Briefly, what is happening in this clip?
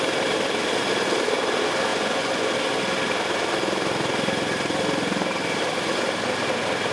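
Sikorsky CH-53K King Stallion heavy-lift helicopter in low flight: its three turboshaft engines and main rotor running steadily.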